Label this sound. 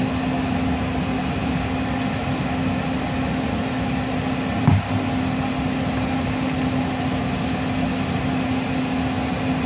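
mechanical hum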